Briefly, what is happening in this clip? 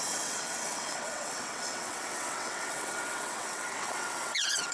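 Fire burning over a gasoline-fuelled small engine: a steady rush of flame with about five sharp crackles and pops.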